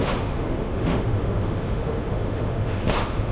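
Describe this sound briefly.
Car assembly line sound: a steady hum of factory machinery with irregular clicks, knocks and metallic clanks from hand tools and parts being fitted.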